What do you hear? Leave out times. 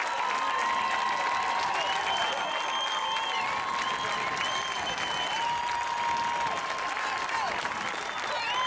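Steady crowd noise at a football stadium.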